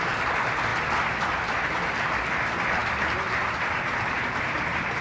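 Applause from a crowd: many hands clapping steadily, without a break.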